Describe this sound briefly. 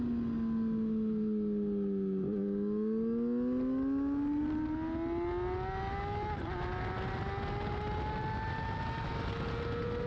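Race motorcycle's engine under full race load, heard from on the bike with rushing noise over it. The engine note falls as the bike slows, climbs again, holds high with small shifts and a slow sag.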